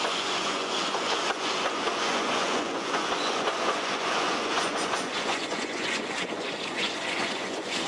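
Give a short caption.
Diesel-hydraulic locomotive hauling a train at speed, heard from a window beside its cab: a steady rush of wind and engine noise, with the wheels clattering over the rails.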